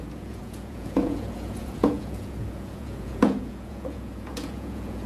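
A partly filled plastic bottle being flipped and landing on a wooden tabletop: several short, sharp knocks roughly a second apart.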